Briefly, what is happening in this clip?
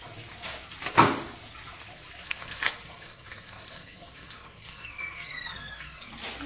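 Kitchen handling sounds while a custard powder packet is handled and opened.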